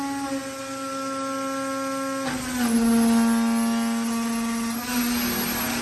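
Green-sand flaskless molding machine running with a steady machine hum, which drops slightly in pitch and grows louder about two and a half seconds in as the cycle moves on.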